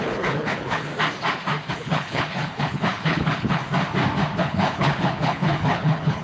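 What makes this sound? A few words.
steam locomotive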